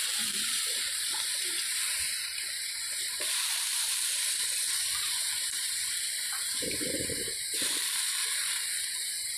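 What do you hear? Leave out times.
Small prawns sizzling as they fry in oil in a metal kadai, with a steel spatula stirred through them now and then. The sizzle slowly dies down, with short louder swells along the way.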